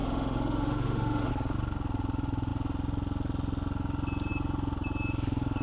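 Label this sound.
motorcycle engine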